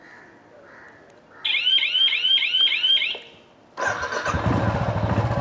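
Two faint beeps as the password is keyed into the motorcycle's digital-key fob. Then the anti-theft unit sounds a fast run of about five swooping, rising-and-falling alarm chirps for about two seconds, signalling that the bike is unlocked. After a short pause the motorcycle engine starts suddenly and keeps running.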